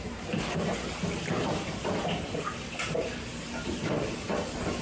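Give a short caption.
Water running from a kitchen tap into a pot, with scattered knocks and clatter as the pot is handled.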